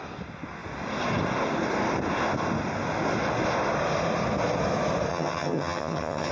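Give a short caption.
Jet engine noise of an airliner on low final approach, a four-engine Airbus A340-600.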